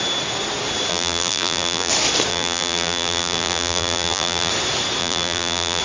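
Rustling and a few sharp clicks from about one to four and a half seconds in, as a man shifts his feet in the grass of a riverbank and crouches down with a fishing pole. A faint steady high whine runs underneath.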